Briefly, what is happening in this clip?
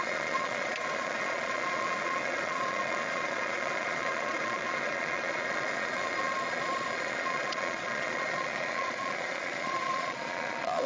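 The KH6HME/B 6-metre Morse code beacon from Hawaii, received over F2 propagation on a Kenwood TS-680S: a thin keyed tone near 1 kHz sends dots and dashes over steady receiver hiss, weak and fading in and out. A few faint static clicks come through.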